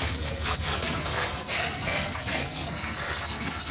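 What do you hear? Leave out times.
Fire hose jet spraying water onto a burning car: a loud rushing hiss that swells and fades in surges.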